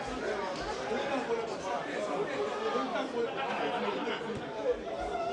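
Chatter of several spectators talking at once, the words indistinct and overlapping throughout.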